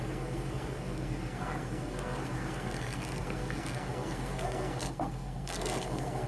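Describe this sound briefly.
Brother ScanNCut DX cutting machine scanning: its feed motor and rollers run quietly and steadily as they draw the cutting mat through under the scanner.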